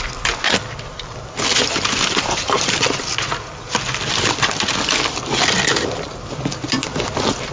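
Dry sticks and twigs being gathered by hand from stony ground: the wood clatters and knocks together, with rustling and crinkling as it is picked up and a sharp crack just under a second in.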